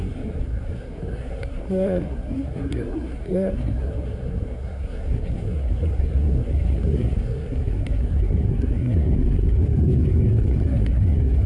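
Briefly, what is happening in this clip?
Wind rumbling over the microphone of a camera on a moving bicycle.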